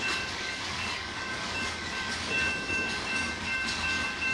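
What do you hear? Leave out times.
Freight train of covered hopper cars rolling past: a steady rumble and clatter of steel wheels on the rails, with a steady high-pitched ringing held throughout.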